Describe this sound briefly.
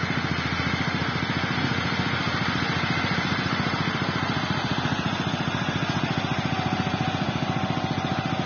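Diesel engines of Sinotruk Hohan dump trucks running steadily.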